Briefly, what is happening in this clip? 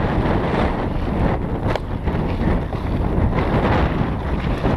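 Wind buffeting the microphone of a mountain bike rider's point-of-view camera during a fast descent, over mountain bike tyres rolling on loose dirt and gravel and frequent rattling clicks from the bike.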